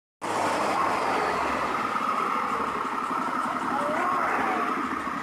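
Longtail boat's inboard car engine running steadily under way, with a fast, rough firing pulse. It starts about half a second in.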